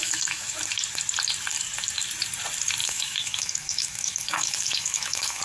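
Garlic cloves frying in hot sesame oil in an earthen clay pot: an even sizzle with dense, fast crackling pops. It breaks off briefly near the end.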